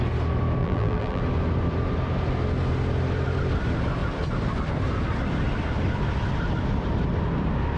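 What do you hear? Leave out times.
Onboard sound of a Sodi RT10 rental go-kart's engine running continuously at racing speed, its pitch drifting gently up and down with the throttle. Wind noise on the microphone runs underneath.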